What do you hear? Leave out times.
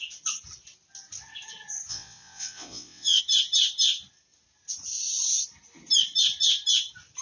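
Caged American pit bull terriers whining, the pitch wavering up and down, while held back from their food until given the signal to eat. Repeated loud bursts of fast, high-pitched chirping sound over the whining.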